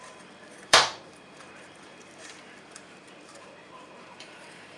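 A pizza-cutter wheel slicing through a baked pizza on a wooden board, with one loud, sharp crack about a second in and a few faint ticks otherwise.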